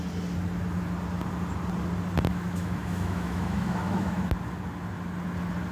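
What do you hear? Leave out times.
A steady low mechanical hum.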